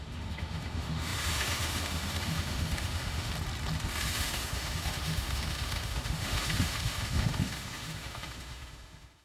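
Hot oil sizzling in a metal wok over a wood fire as chopped vegetables fry, the sizzle swelling louder three times, over a steady low hum.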